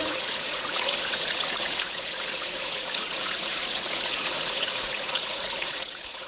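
Small stream trickling and running over rocks, a steady water hiss that fades out near the end.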